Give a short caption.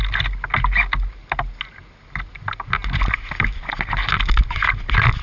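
Water splashing and lapping against the hull of a radio-controlled boat drifting with its electric motor stopped, in short irregular splashes.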